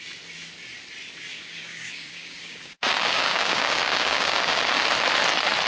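Rain falling, heard as a steady, even hiss that starts abruptly about halfway through at a cut and is much louder than the faint outdoor background before it.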